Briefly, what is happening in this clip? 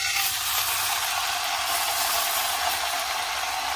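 Beef chuck roast sizzling as it goes into a pan of hot oil to be seared.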